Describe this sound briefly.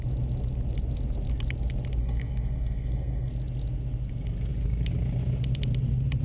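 Car being driven, heard from inside the cabin: a steady low engine and road drone that rises slightly in pitch a few times and settles again, with a few brief rattles or knocks.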